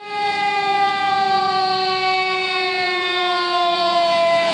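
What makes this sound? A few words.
siren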